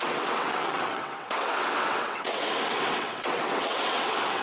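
Handgun shots at an indoor range: four shots about a second apart, each followed by a long echo off the range walls, with a couple of fainter shots in between.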